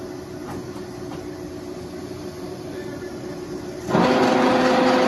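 1941 Monarch 12CK engine lathe running with a steady hum. A little over three and a half seconds in, it jumps suddenly to a much louder, rougher running noise as a lever at the headstock end is thrown.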